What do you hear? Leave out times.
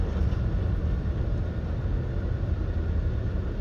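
Steady low drone of a truck's engine and tyres at highway speed, heard from inside the cab, rising and falling gently in level.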